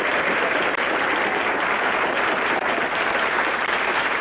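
Studio audience applauding at the end of a big-band number.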